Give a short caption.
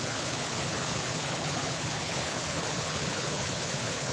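Waterfall and white-water rapids rushing over rocks close by: a steady, even noise with no breaks.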